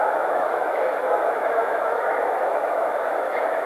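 Steady, faint background hiss of a voice recording, with the tail of a man's voice dying away at the very start.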